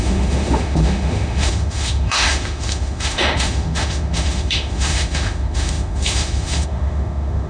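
Spoon stirring a thick oat, banana and peanut butter cookie dough in a ceramic bowl: irregular scrapes and knocks against the bowl, the loudest about two seconds in, stopping about a second before the end.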